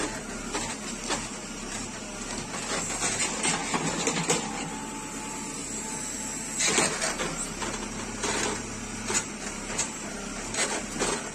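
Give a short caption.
JCB 3CX backhoe's diesel engine running steadily while its steel bucket digs stony soil, with frequent scrapes and knocks of rocks against the bucket.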